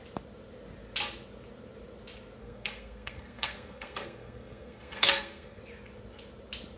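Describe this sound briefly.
Wooden stacking blocks from a Block & Block balancing game being picked up and set down on a hard tabletop and against each other: about a dozen scattered sharp clacks.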